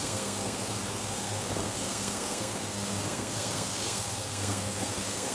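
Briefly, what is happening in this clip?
Single-disc rotary scrubbing machine working a wet, foamy rug.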